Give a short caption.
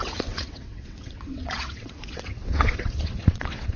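Shallow muddy paddy water splashing and sloshing as a hand moves through it, with irregular small clicks and knocks.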